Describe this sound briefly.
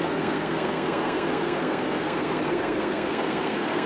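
Fish washing and processing line running: a loud, steady mechanical din from the washer and conveyor machinery, with a few steady hums under it.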